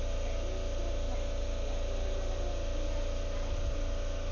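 Steady low electrical hum with a faint steady higher tone above it, unchanging throughout.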